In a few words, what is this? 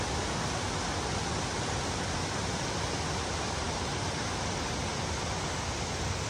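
dam water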